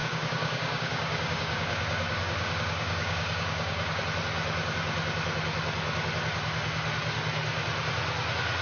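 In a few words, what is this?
motorcycle engine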